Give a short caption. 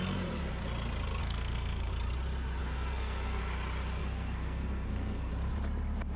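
Off-road 4x4's engine running steadily on the dirt course, heard from in the cab.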